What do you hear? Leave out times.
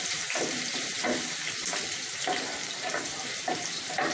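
Chopped onions and whole spices (cardamom, cinnamon, cloves) sizzling in hot oil in a frying pan, the sizzle slowly easing. A spatula stirs them, clicking and scraping against the pan in irregular knocks.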